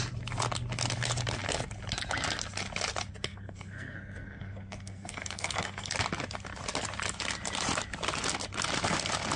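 Clear plastic zip-top bags crinkling as they are handled, a steady run of small crackles with a quieter stretch in the middle.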